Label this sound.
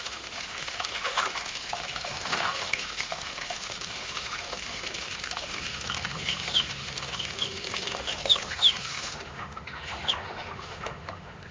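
running tap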